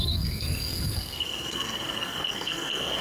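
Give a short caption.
Insects trilling steadily.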